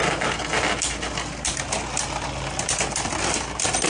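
Three Beyblade Burst spinning tops (Geist Fafnir, Lúinor, Valtryek) whirring and knocking into each other in a plastic stadium: a rattling hiss with rapid, irregular clicks, and a louder clash about four seconds in.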